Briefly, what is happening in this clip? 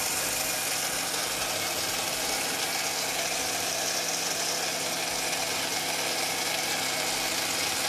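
Electric mixer grinder running steadily at full speed, its motor blending a wet green chutney of coriander and green chilli in a steel jar.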